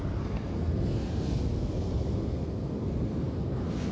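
Cyclone-force wind blowing hard and steadily, buffeting the microphone with a deep rumble.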